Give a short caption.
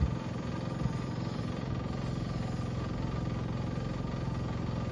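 Small engine-driven sprayer pump running steadily while it feeds the spray hose.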